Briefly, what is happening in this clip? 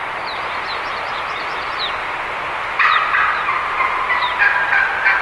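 Wild turkey gobbling.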